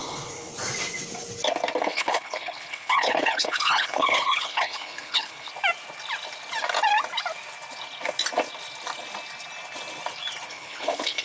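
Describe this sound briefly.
Dishes being washed at a kitchen sink: plates and bowls clinking and squeaking as they are scrubbed, with water running from the tap.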